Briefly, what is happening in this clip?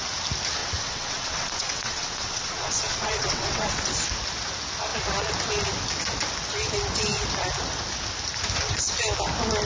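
A woman breathing slowly and softly in and out during a belly-breathing exercise.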